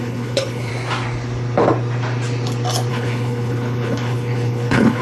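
Kitchen items handled on a countertop: one sharp clack about two seconds in and a few quicker clicks near the end, over a steady low hum.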